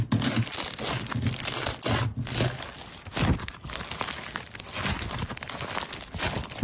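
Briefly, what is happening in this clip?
Hands squeezing and kneading floam, slime packed with small foam beads: dense crackling and crunching as the beads are pressed together. It comes in surges with each squeeze, with a couple of brief pauses.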